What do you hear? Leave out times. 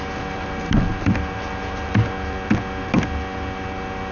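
Computer mouse clicking as drawing tools are picked and a line is drawn.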